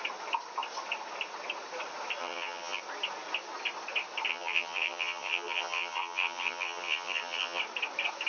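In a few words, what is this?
model dragline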